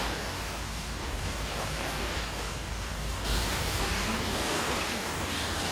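Sea waves washing on a beach, with wind rumbling on the microphone. It is a steady, even wash that gets a little brighter about three and a half seconds in.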